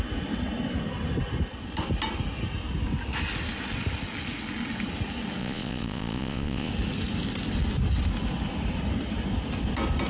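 Campfire cooking: a steady hiss, as of food sizzling on a hot pan, that comes in about one and a half seconds in and thickens a second later, over a low rumbling noise. A few sharp clicks, likely fire crackle or utensils, are scattered through it.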